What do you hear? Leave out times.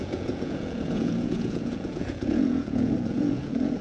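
KTM 250 dirt bike engine revving up and down repeatedly as it is ridden hard over rough trail, with knocks and rattles from the bike running over the rocky ground.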